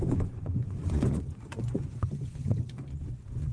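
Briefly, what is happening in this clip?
A canoe being hoisted and flipped up onto a paddler's shoulders. The hull knocks and scrapes against brush, with heavy rumbling handling noise and irregular bumps from the camera mounted on the canoe.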